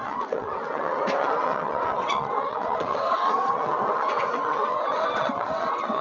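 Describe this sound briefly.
A large flock of brown laying hens clucking and calling continuously, many voices overlapping into a steady chorus, with a few sharp clicks scattered through it.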